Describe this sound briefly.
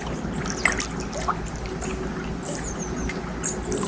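River water flowing with a steady rush, with many short, high chirps of small birds all through.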